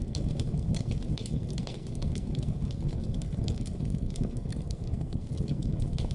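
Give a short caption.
Steady low rumbling noise dotted with frequent sharp crackles and pops, like a crackling-fire background track.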